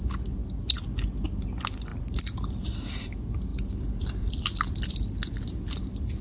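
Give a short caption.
Close-miked chewing of spaghetti carbonara: wet, sticky mouth clicks and smacks come in irregular clusters.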